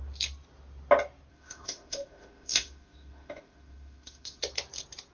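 Kitchen knife cutting the seedy core out of a firm guava held in the hand: about a dozen short, crisp cutting clicks at an irregular pace, with a quick run of them near the end.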